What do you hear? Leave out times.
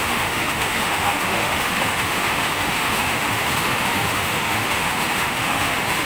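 Steady rain falling, an even unbroken hiss that keeps the same strength throughout.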